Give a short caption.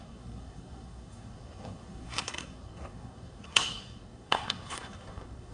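AAA batteries being fitted into the plastic battery compartment of an automatic soap dispenser: scattered small clicks and taps.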